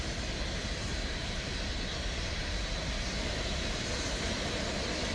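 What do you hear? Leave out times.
CSX freight train's cars rolling past at speed: a loud, steady rush and rumble of steel wheels on rail.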